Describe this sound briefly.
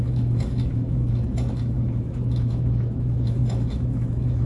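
Guinea pigs chewing and rustling hay: a run of small, irregular crunching ticks over a steady low hum.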